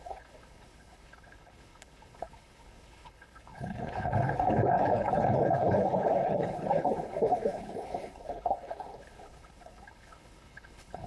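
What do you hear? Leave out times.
A scuba diver's breathing heard underwater.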